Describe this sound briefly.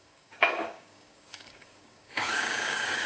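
Two short clinks.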